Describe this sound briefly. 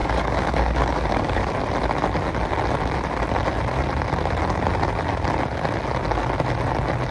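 Steady rain falling on open lake water, countless drops striking the surface.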